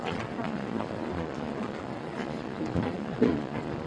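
Handling noise from a handheld wireless microphone being passed from one person to another: low rubbing and faint scattered knocks, with a small bump about three seconds in.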